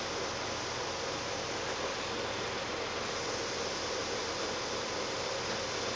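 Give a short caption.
Steady cabin noise inside a running single-deck bus: engine hum and road rumble blended into an even rush.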